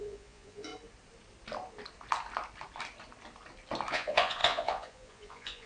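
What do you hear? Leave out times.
Wire whisk beating raw eggs in a bowl: rapid clicking of the wires against the bowl with the wet slap of the liquid egg, in bursts with short pauses.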